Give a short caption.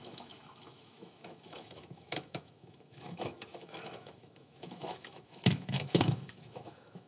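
Pliers clicking and scraping on the brass elbow fitting of a dishwasher water inlet valve as the supply water line is worked loose.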